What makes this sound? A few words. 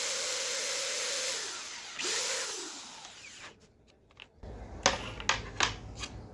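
electric drill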